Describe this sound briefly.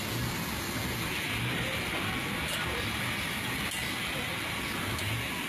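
Storm wind and heavy seas heard from a boat's deck in rough weather: a steady, loud rush of wind and water, with a low engine rumble that swells and fades underneath.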